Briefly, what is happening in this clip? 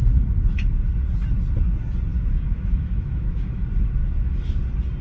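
Low, steady road and tyre rumble inside a Tesla's cabin, easing off a little as the car slows.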